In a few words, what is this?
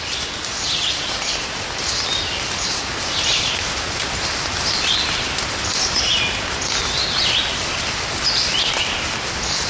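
birds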